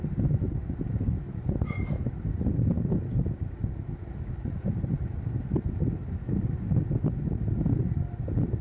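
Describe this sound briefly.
Airflow from a pedestal electric fan buffeting the microphone: a loud, uneven low rumble that runs on without pause.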